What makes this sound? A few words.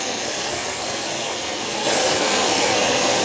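rain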